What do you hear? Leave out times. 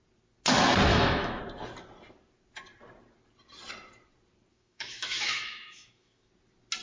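2014 PSE Dominator compound bow shot.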